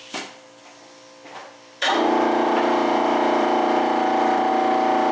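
Air compressor switched on: a knock, then about two seconds in the motor starts abruptly and runs with a steady, loud hum.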